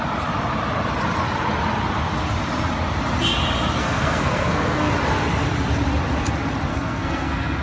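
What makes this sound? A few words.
vehicle engine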